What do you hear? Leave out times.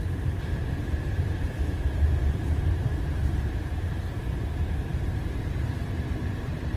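Steady low rumble of tyre and road noise from a Renault Zoe electric car driving on a snow-covered road, heard from inside the cabin, with a faint steady high whine throughout.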